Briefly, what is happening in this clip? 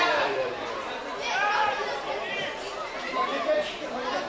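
Voices calling and shouting across a football pitch during play, in short bursts with several voices overlapping.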